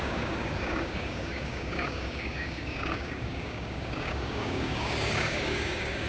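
A steady low engine rumble that swells slightly about five seconds in.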